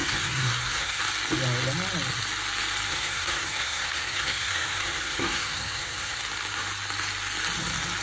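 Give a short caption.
Chinese cabbage and tuna sizzling in oil in a frying pan, stirred and tossed with a wooden spatula. A steady low hum runs underneath.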